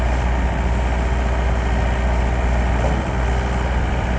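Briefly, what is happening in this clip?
John Deere 320 skid steer loader's turbo-diesel engine running steadily while the machine drives, turns and raises its bucket.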